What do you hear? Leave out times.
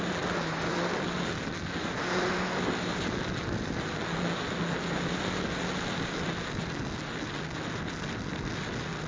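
The motor and propeller of a foam RC plane run steadily, heard through a camera mounted on its wing, under heavy wind rush.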